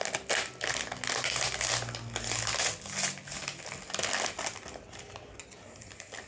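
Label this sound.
card pack wrapper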